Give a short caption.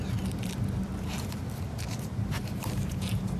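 Masking tape being peeled off fresh Plasti-dip rubber coating on motorcycle bodywork: faint tearing and crackling with a few sharp clicks.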